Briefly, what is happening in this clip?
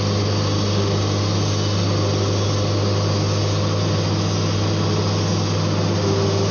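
Wood-Mizer LT70 bandsaw mill running steadily while its band blade saws a board off a sassafras log.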